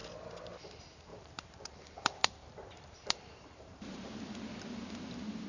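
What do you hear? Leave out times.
Split kindling being laid on a small wood campfire.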